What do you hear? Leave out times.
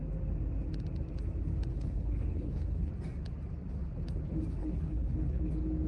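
Interior of a wide-area commuter bus under way: a steady low engine and road rumble.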